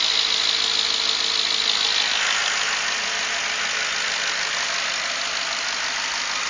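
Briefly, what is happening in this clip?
Ford 5.0 Coyote DOHC V8 in a 2012 F-150 idling steadily.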